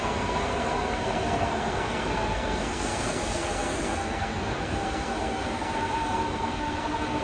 S-Bahn Berlin - train passing by in distance, arriving in station
Train passing by in ca 15m distance, arriving in a station to the far right of the stereo field, departing from there.
arrive, depart, train-station, announcement, railway, train, departing, departure, S-Bahn, platform, railway-station, arrival, rail, trains, Berlin, arriving